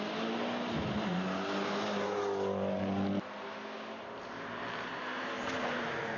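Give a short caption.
Turbocharged 2.0-litre four-cylinder of a Mitsubishi Lancer Evolution X race car, driven hard through corners: the engine note climbs and drops again and again as it revs, lifts off and changes gear, in several separate passes.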